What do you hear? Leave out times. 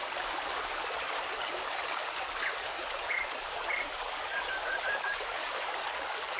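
Mountain stream running over rocks in small cascades, a steady rush of water.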